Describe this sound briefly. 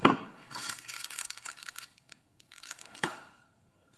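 Unpacking an LED wall lamp: bubble wrap and plastic crinkling, with scattered knocks and clinks from the lamp's body and metal mounting plate being handled.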